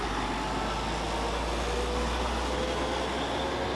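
Mercedes-Benz truck pulling two trailers passing close by: steady engine drone and tyre noise, with a faint whine that slides slightly lower. The deep rumble drops away near the end.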